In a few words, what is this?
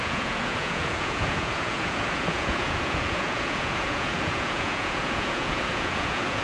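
waterfall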